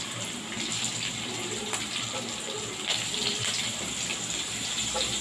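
Sliced garlic frying in hot oil in a wok, the oil sizzling and bubbling steadily, with a few sharper crackles about one, two, three and nearly three and a half seconds in.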